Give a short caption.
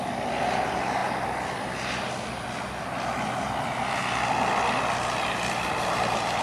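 A light single-engine propeller plane's engine droning across the airfield.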